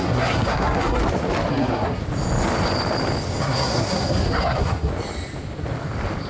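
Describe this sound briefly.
BNSF double-stack container train rolling past, a steady rumble and rattle of the cars on the rails, with wind buffeting the microphone.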